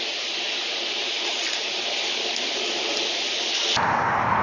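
A few sharp snips of hand pruners cutting pomegranate branches, over a steady hiss of outdoor background noise. A little over three and a half seconds in, the background changes abruptly to a louder, deeper rush.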